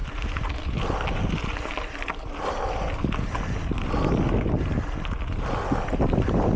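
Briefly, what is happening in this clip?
Wind buffeting the microphone of an Insta360 GO 3S action camera on a moving mountain bike, a loud steady rumble. Many small clicks and knocks from the bike and tyres over rough ground run through it.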